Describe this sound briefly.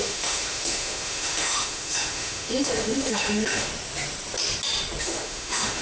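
Metal spatula scraping and stirring in a black iron wok with irregular strokes, while the food in it sizzles over the gas flame.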